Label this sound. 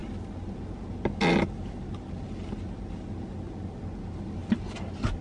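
cardboard box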